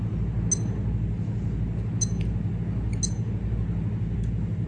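Small, sharp, faint clicks from a wristwatch being handled, about one every second and a half, over a low steady hum.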